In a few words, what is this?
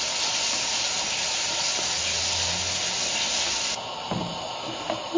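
frying food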